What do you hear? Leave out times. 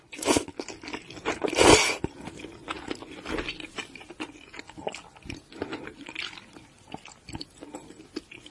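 Close-miked ASMR eating: noodles slurped and chewed, with irregular wet bites and crunches.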